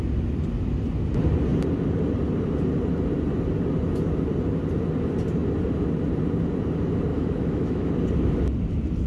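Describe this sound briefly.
Airbus A321 cabin noise on the takeoff roll: a loud, steady low rumble of the jet engines and the aircraft running down the runway.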